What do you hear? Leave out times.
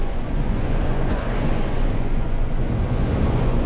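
Propeller plane's engine drone heard inside the cabin with the jump door open, mixed with the rush of wind through the doorway.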